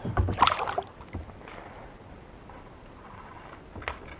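A brief burst of splashing and knocking against a kayak hull as a large Saratoga is handled in the water alongside, then faint water lapping, with a single click near the end.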